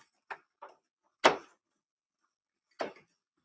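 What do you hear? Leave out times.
Screwdriver clicking and knocking against a CRT monitor's plastic back casing as its screws are taken out: a string of separate sharp knocks.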